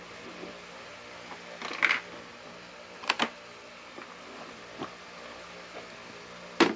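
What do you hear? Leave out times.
Scattered sharp clicks and knocks of handling, coming at irregular intervals, over a steady low hum.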